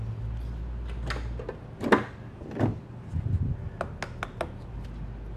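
Hand tools knocking and clicking against the case of a Ford 4R70W automatic transmission being torn down on a steel workbench. The sharp knocks are irregular: the loudest comes about one and a half seconds in, there is a run of small clicks a little later, and a strong one comes near the end. A steady low hum runs underneath.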